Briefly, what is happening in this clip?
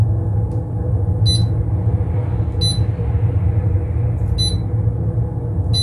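Skutt GlassMaster kiln controller keypad beeping as keys are pressed to enter a firing schedule.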